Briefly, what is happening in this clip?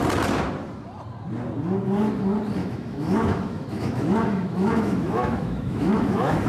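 A high-performance supercar engine revved over and over, its pitch climbing and falling with each blip of the throttle, with crowd voices underneath.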